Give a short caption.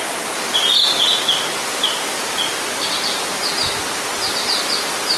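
Young chicks peeping.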